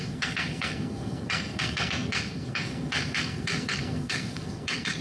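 Chalk writing on a blackboard: about twenty sharp, irregular clicks and taps as the chalk strikes the board stroke by stroke.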